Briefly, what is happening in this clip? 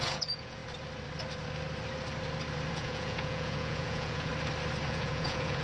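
Diesel tractor engine running steadily under load while pulling a reversible plough, heard from inside the cab as a steady hum and drone.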